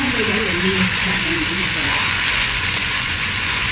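Cut okra frying in oil in a pan, giving a steady sizzle while a spatula turns it.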